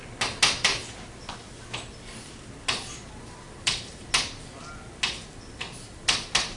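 Chalk on a chalkboard as structures are drawn: an irregular string of short, sharp taps and scratches, a few each second.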